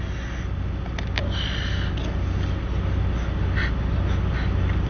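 Close-up eating sounds as cooked lobster claw meat is pulled out and eaten: a few short clicks and mouth noises. Underneath is a steady low hum.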